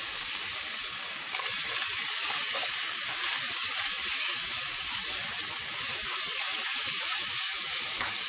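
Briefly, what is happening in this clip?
Shiitake, oyster and wood ear mushrooms sizzling hard in hot oil in a wok.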